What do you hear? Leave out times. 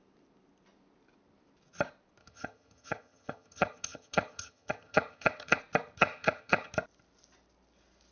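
Chef's knife cutting garlic cloves on a wooden cutting board.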